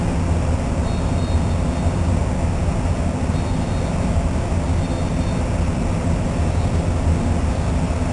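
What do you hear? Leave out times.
Steady low rumble of railway station noise as a train approaches from a distance.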